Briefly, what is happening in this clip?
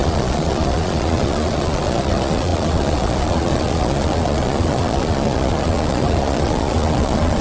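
Flash-flood water rushing through a street in a heavy torrent: a steady, loud rush of water with no breaks.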